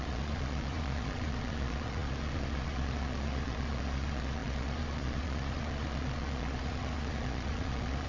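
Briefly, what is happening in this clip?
Steady hiss of a gas torch flame preheating a copper part for silver soldering, with a steady low hum underneath.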